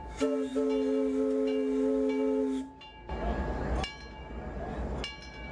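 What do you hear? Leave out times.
The whistle of Disneyland Railroad locomotive No. 4, Ernest S. Marsh, sounds a chord of several notes.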